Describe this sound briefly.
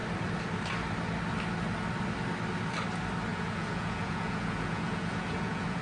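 Steady drone of a fire truck's engine running at the scene.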